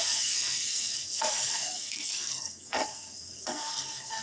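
Wooden spatula stirring a watery mix of ghee-roasted wheat flour and sugar in a hot pan, the water newly added: a sizzling hiss that fades, with a few strokes of the spatula through the liquid.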